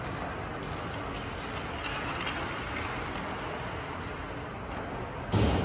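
Echoing ice-rink noise of a hockey game in play, with skates and sticks on the ice. Near the end comes one loud, booming thud that rings on briefly, as something hits the rink boards.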